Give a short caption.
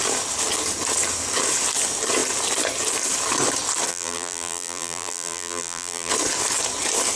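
Thick tomato-tamarind sauce bubbling and spitting in a pot while a silicone spatula stirs and scrapes the bottom: a steady run of irregular pops, clicks and scrapes. The sauce is reduced and nearly done.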